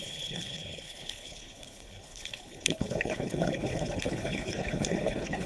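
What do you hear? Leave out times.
Scuba diver breathing through a regulator, heard underwater through the camera housing: each inhale is a hiss with a faint high whistle, each exhale a low bubbling rush, about five breaths in a slow, even rhythm.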